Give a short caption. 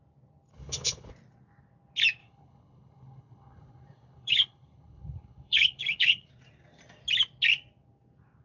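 Budgerigars chirping.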